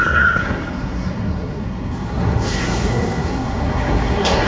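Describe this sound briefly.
New York City subway train at a station platform: a steady hum.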